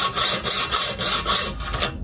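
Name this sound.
hacksaw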